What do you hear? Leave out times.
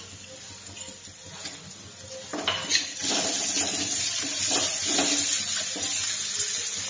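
Metal ladle stirring and scraping fried onions and ginger-garlic paste around a kadhai, over light sizzling in the hot oil.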